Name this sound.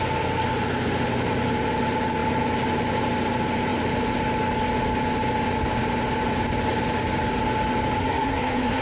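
engine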